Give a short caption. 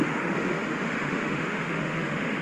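Small surf waves breaking and washing up a flat sandy beach.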